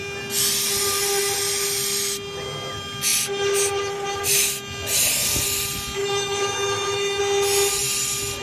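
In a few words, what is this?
CNC router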